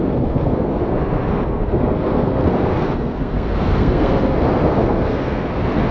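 Wind rushing over the camera's microphone during tandem paraglider flight: a loud, steady rumble of buffeting airflow.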